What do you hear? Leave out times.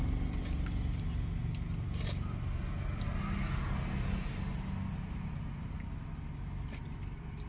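Low vehicle rumble slowly fading away, with a few light clinks of a steel ladle against the pot and plate.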